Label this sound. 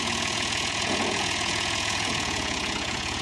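tractor engine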